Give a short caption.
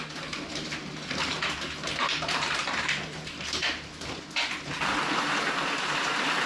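Heavy rain outside, heard from indoors as a steady hiss.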